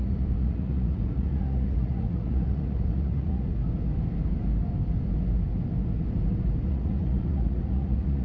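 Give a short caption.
Steady low rumble inside an Airbus A320-232 cabin in flight, from its IAE V2500 turbofan engines and the airflow over the fuselage.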